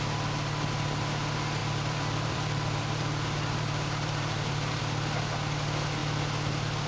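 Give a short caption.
Motorboat engine running steadily while towing, under a steady hiss of churning water.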